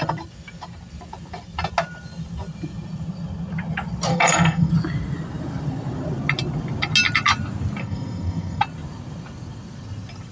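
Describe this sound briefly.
Scattered metal clicks and clinks of hand tools and bolts as engine-mounting bolts are started into a tractor's cast iron frame.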